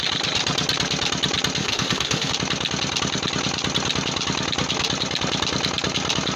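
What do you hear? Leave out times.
20 hp Nayab diesel engine running steadily with a fast, even beat, driving a water pump through a flat belt.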